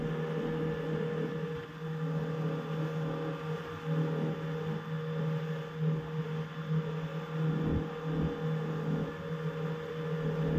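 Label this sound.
engine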